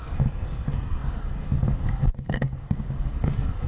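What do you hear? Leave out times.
Wind buffeting the microphone of a camera riding on a fixed-gear bicycle at race speed.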